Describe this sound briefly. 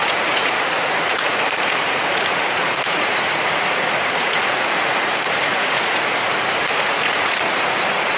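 Steady rush of river water with the sharp pops and crackles of a wood campfire scattered through it, and a thin high trill that comes and goes.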